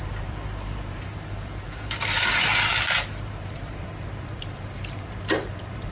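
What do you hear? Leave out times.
Plastic containers handled on a tiled floor.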